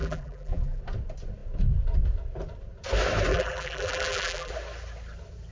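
A few knocks and thuds of footsteps on the houseboat deck, then a person jumping into the lagoon with one loud splash a little over two and a half seconds in, the spray hissing and fading over a second or so.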